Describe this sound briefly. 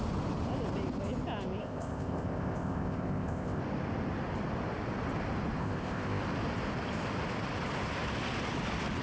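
Ocean surf washing in around the feet in the shallows, rising and falling in surges as each wave runs up and drains back.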